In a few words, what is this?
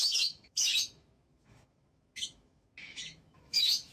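lovebird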